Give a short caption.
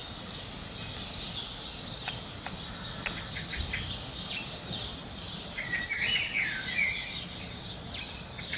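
Garden songbirds chirping and calling.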